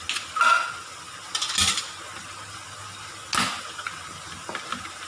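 A few sharp, irregular clicks and clacks as a pineapple juice container is handled and opened.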